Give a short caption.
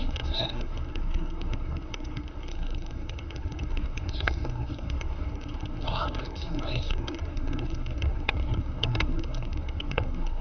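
Car cabin noise heard from a dashcam as the car drives slowly: a steady low rumble of tyres and engine, with scattered sharp clicks and rattles.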